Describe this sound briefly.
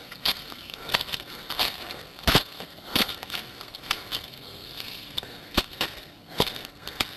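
Footsteps crunching on dry leaves and stones on a rocky forest trail, at a steady walking pace, over a steady high hiss.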